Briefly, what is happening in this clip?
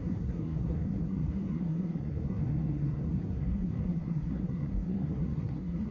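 Cabin noise of an Airbus A320 taxiing, heard from a window seat over the wing.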